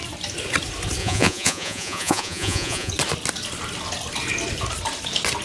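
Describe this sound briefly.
Magic: The Gathering cards being flipped over and dropped onto a pile one at a time.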